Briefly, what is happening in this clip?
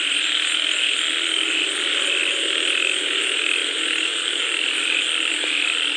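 A night chorus of many frogs calling at once: a dense, steady din of overlapping high calls, with lower croaks repeating underneath.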